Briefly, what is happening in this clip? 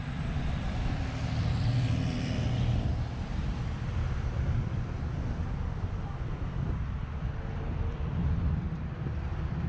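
Road traffic at an intersection: cars and trucks driving past, engines accelerating away, over a continuous low rumble of engines and tyres.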